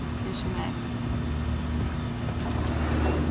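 A low, steady motor hum comes in about a second in and carries on.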